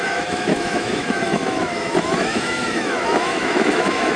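Opel Astra H 1.6 engine running on LPG, heard from inside the car in fast-forward. Its note is high and sweeps quickly up and down several times as the revs rise and fall.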